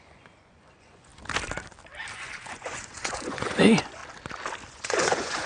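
A hooked smallmouth bass splashing and thrashing at the water's surface beside the boat. A sudden sharp sound comes about a second in, and the splashing grows louder toward the end. A man gives a short shout partway through.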